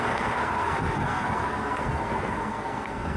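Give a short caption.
A pack of racing bicycles passing close by: a swelling and fading whoosh of tyres and freewheels.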